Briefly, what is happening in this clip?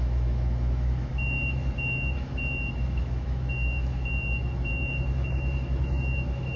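Linde forklift's engine running with a low rumble while it moves a heavy load.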